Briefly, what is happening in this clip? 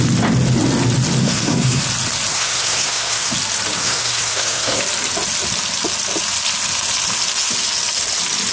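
Steaks sizzling steadily in a hot cast iron skillet on a wood cook stove's iron top.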